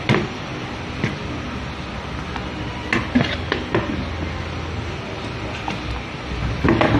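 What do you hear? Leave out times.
Pieces of milkfish dropped into a pan of broth at a hard boil: irregular sharp splashes and knocks against the pan, over the bubbling of the boil.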